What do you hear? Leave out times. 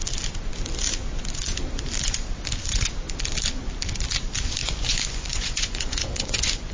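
Close-miked ASMR 'invisible trigger' sounds made to imitate objects: scattered soft clicks, some with a low thud.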